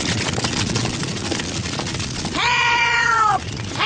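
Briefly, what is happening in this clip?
An elderly woman's two long, shrill cries for help from inside a burning house.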